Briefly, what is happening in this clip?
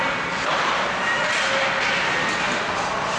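Ice hockey play echoing in an arena: about five sharp cracks of sticks and puck striking, some against the boards, over a steady murmur of spectators.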